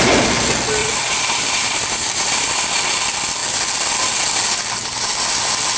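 MIG welding arc laying hardfacing wire onto a steel feeder auger's flighting: a steady crackling hiss.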